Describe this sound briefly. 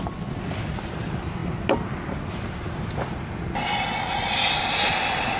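A few sharp knocks of a glass and bottle being set down on a plastic stool top.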